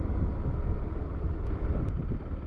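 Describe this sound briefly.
Bajaj Pulsar NS200's single-cylinder engine running under way, with road and wind noise.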